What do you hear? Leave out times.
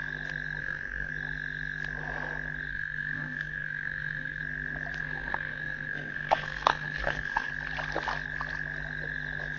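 A frog chorus.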